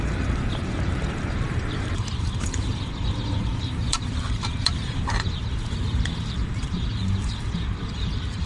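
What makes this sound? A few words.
poultry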